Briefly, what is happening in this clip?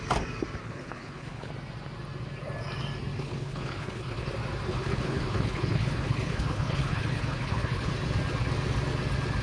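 2005 Ford Econoline E-250 van's engine idling steadily.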